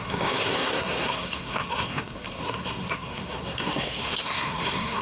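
Paper wrapper crinkling and rustling close to the microphone, with small crackles, then a soft bite and chewing.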